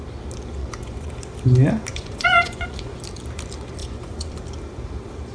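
A capuchin monkey gives one short, high squeak about two and a half seconds in, with faint clicks of chewing while it eats cake.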